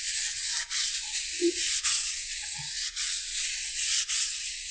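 Sandpaper rubbing back and forth along the trailing edge of a hydrofoil, a steady hiss broken about once a second as each stroke turns. The edge is being gently rounded to stop the foil whistling when ridden.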